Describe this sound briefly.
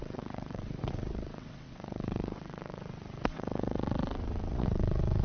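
Low hum and rumble of an old recording, swelling and fading a few times.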